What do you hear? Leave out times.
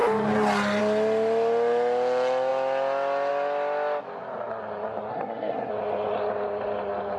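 Ferrari sports car engine running steadily.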